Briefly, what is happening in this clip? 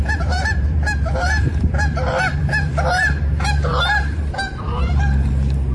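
A flock of geese honking.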